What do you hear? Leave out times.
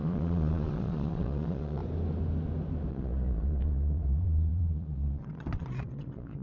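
Bass boat's outboard motor running at speed.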